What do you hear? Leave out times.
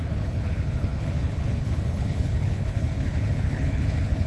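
Car engines running as cars drive slowly past one after another.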